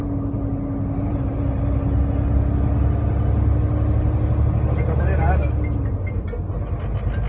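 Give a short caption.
Semi-truck tractor heard from inside the cab while driving: a steady low engine and road rumble.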